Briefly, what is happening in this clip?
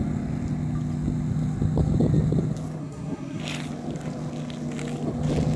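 Jet boat engine running at speed as the boat passes on the river.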